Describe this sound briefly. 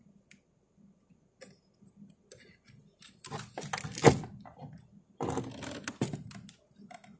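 Hand-work inside an open car door: scattered clicks, knocks and rattles of plastic and metal parts being handled.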